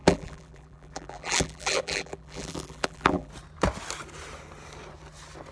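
A cardboard mailer box being handled and opened: cardboard scraping and rubbing, with several sharp knocks and taps in the first four seconds and quieter handling after.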